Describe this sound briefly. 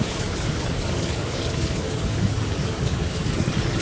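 Motorcycle running at riding speed, a steady low rumble of engine and road noise that rises and falls in level.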